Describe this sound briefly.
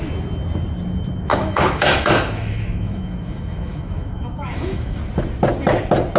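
Ratchet wrench clicking as sump-pan bolts are undone: three sharp clicks.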